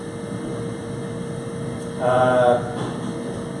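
Steady background hum with a thin steady tone under it, and a man's voice holding a single drawn-out hesitation vowel, "uhh", for about half a second a little past two seconds in.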